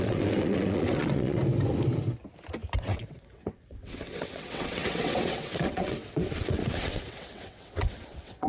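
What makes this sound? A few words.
campfire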